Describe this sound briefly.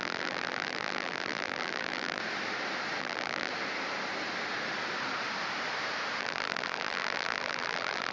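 Heavy rain falling steadily: a loud, even hiss that holds without a break.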